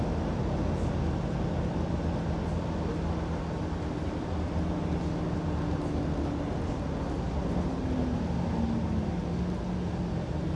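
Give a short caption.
City bus under way, with steady engine and road noise heard from the passenger cabin.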